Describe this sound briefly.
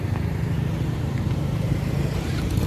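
Street traffic with motor vehicle engines running steadily.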